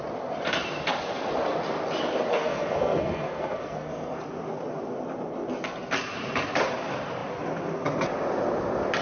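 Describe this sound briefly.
Skateboard wheels rolling on a concrete parking-garage floor, with sharp clacks from the boards popping and landing, about nine of them scattered through.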